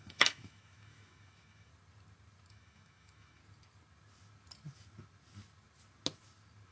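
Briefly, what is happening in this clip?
Steel watchmaker's tweezers clicking against the small metal parts of a Seiko 7548 quartz movement.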